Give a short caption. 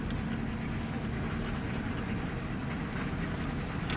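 Steady rumble of a vehicle driving slowly on a rough dirt road, heard from inside the cab: engine hum and tyre noise with scattered clicks and rattles.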